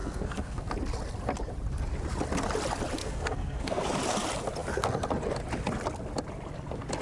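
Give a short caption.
Small motorboat running across open sea: a steady low rumble with wind buffeting the microphone and water rushing past the hull.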